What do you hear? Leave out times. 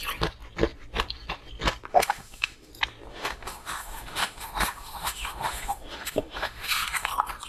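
Close-miked chewing of crushed coloured ice: a steady run of small crisp crunches.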